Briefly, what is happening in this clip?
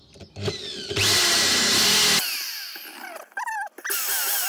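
A 750 W corded electric drill drilling holes straight through an L-bracket into a wooden cabinet.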